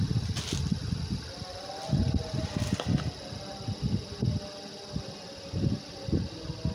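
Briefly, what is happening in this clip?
Handling noise as embroidered lawn fabric and a paper catalogue card are moved about close to the camera: irregular soft bumps and knocks with light rustling.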